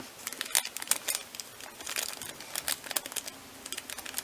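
A paper pancake-mix packet crinkling in the fingers as it is shaken and squeezed to empty the powder into a plastic tray: many small, irregular crackles.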